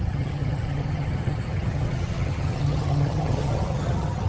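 Low rumble of a passing motor vehicle, its engine hum building toward the middle and easing slightly near the end.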